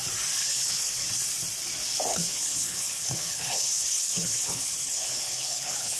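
Chicken pieces sizzling in a masala gravy, with a steady frying hiss, while a steel spoon stirs them and scrapes and knocks against the pan every second or so.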